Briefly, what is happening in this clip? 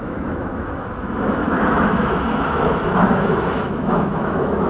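Align T-Rex 500 radio-controlled helicopter flying at a distance.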